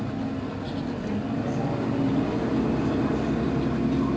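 Mercedes-Benz Citaro Facelift city bus engine idling at a stop, a steady low hum that grows a little louder about two seconds in.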